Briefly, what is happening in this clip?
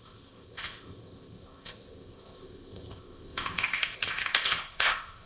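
Computer keyboard typing, faint: a few scattered keystrokes.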